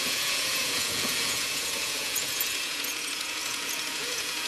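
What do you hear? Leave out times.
Steady hiss of car tyres on a wet road, heard from inside the moving car, with wavering high squeaks over it.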